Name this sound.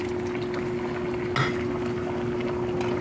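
spoon in pot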